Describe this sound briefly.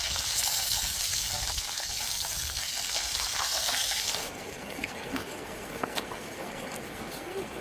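A large piece of skin-on pork frying in a wok of hot oil.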